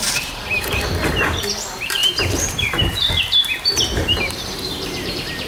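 Songbirds chirping in short high calls, with a rapid buzzy trill about five seconds in. Sharp crackles and a few dull knocks are scattered through the middle and are the loudest sounds.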